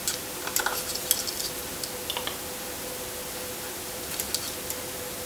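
Scattered light clicks and taps of fingers handling small parts inside the open rear compartment of a 1:14 scale RC hydraulic compact track loader, over a faint steady hum.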